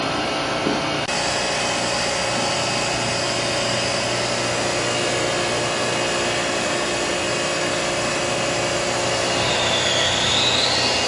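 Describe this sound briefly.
Surface grinder with a rotary magnetic chuck running steadily, a constant machine whine made of several steady tones, with a few light clicks.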